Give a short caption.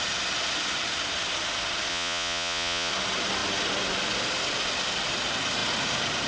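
Car engine idling steadily, heard from inside the cabin.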